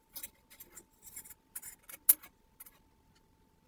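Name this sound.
spoon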